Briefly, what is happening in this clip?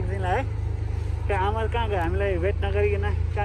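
A small child's high voice babbling and vocalizing in short wavering runs with no clear words, over a steady low rumble.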